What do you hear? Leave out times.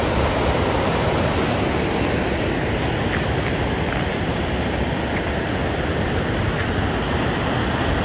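Whitewater river rapids rushing, a steady, unbroken noise of churning water.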